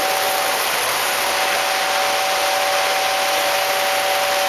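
Lionel model train horn sounding a steady two-note chord, held unbroken, over the continuous rolling hiss of toy trains running on the track.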